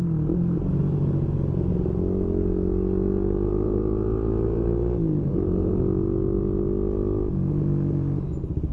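Motorcycle engine accelerating through the gears. Its pitch climbs steadily, drops at a gear change about four and a half seconds in, climbs again, and drops again about seven seconds in.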